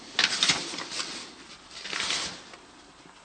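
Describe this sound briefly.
Irregular rustling and crunching: about half a dozen short, sharp bursts of noise, unevenly spaced.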